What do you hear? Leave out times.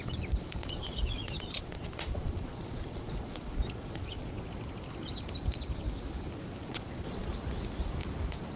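Birds chirping now and then in woodland, with a few sharp isolated clicks or knocks that stand out above them.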